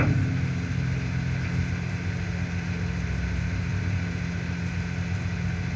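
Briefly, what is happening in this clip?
Off-road race car's engine idling steadily while the car stands still.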